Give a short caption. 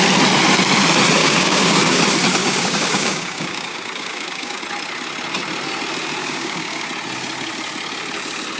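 Al Ghazi tractor's diesel engine running while its front-mounted reaper works in wheat.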